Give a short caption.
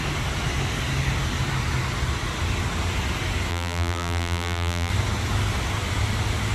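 Steady road-traffic noise.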